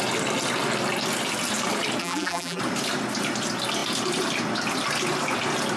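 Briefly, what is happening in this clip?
Tap water running and splashing into a stainless steel sink and bowl as fish fillets are rinsed and rubbed by hand.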